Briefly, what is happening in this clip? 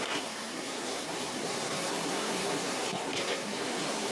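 Metal trays and a steamer pot and lid clanking a few times, over a steady rushing noise of a commercial kitchen.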